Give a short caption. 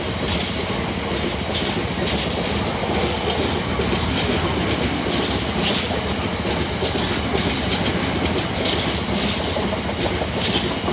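Container-laden wagons of an intermodal freight train rolling past over a level crossing at speed: a steady rumble with rapid clickety-clack of wheels over the rail joints.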